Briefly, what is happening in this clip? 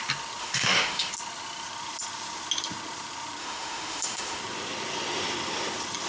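Sharp clicks and clinks of brass 300 Blackout cartridges being popped out of a 10-round rifle magazine and stood on the table.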